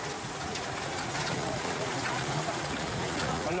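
Open four-wheel-drive vehicle moving along a rough jungle track: its engine runs under a steady rushing noise that grows a little louder. A voice comes in near the end.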